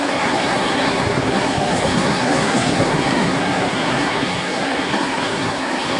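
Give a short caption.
Express train's passenger coaches passing close alongside a platform at high speed: a dense, steady rush of wheels and air with the clickety-clack of wheels over rail joints and now and then a sharp click.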